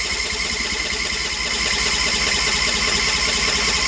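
A 20 hp Briggs & Stratton V-twin engine being cranked over on its electric starter in a cold winter start. It cranks steadily and has not yet caught.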